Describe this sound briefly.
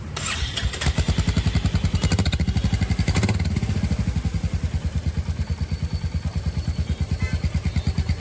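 Royal Enfield Meteor 350's single-cylinder engine running through a Red Rooster Performance aftermarket silencer, a fast, even exhaust beat.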